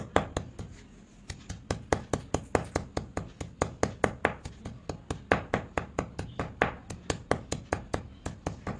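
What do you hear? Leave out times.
A round stone pounding white slate pencil pieces on a stone slab.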